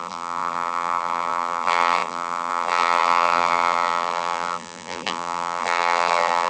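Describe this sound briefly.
Double Fairlie steam locomotive Merddin Emrys moving slowly, its steam hissing in about four long bursts with faint falling whistles in some, as steam blows out low beside the wheels.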